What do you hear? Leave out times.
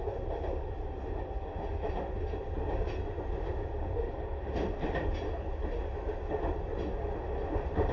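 Tobu 6050 series motor car with TM-63 traction motors running between stations, heard from inside the car: a steady rumble of wheels and motors on the rails, with occasional sharper clacks from the wheels.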